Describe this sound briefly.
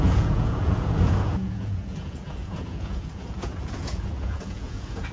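Ford-chassis motorhome's engine and road noise heard from inside the cab while driving.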